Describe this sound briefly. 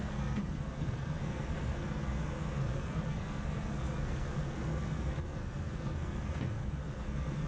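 Coleman manufactured-home gas furnace's constant-torque ECM blower running: a steady rush of air over a low hum. This is the loud blower noise the homeowner complains of, which the video puts down to the motor's speed tap being set on high.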